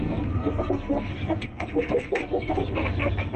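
Young chicks peeping rapidly and continuously in high, falling chirps, with a hen clucking in short low notes from about half a second in.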